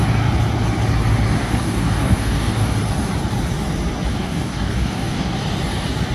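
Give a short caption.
Airbus A350's Rolls-Royce Trent XWB turbofan engines running at low taxi power as the airliner taxis: a steady loud rumble and hiss with a faint high whine.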